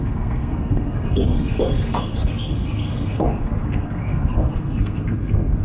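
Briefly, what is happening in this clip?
Birds singing outdoors in repeated runs of short, stepped chirps. Under them runs a steady low rumble, with a few scattered short clicks or knocks.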